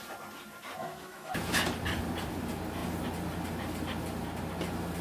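Rough collie panting. A steady low hum starts suddenly about a second in.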